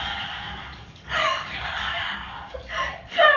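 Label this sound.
girl squealing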